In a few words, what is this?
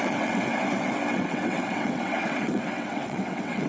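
passenger train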